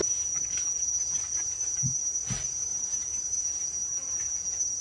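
Insects calling in a steady, high-pitched shrill drone, with a couple of faint knocks about two seconds in.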